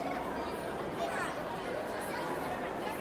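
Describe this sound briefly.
Crowd chatter: many voices talking at once in a steady hubbub, with no single voice standing out.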